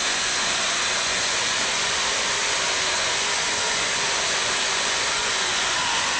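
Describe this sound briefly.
Portland 14-inch electric chainsaw running flat out while cutting through a log, its motor pitch dipping and recovering with the load.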